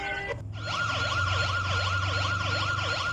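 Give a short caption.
Emergency-alert-style alarm.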